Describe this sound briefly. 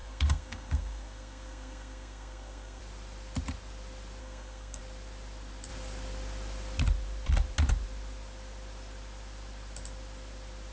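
Computer keyboard keys and mouse buttons clicking in scattered groups, some clacks carrying a low desk knock, as a value is typed in and the view adjusted. A steady low hum runs underneath.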